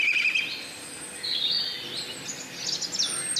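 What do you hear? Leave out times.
Black kites calling.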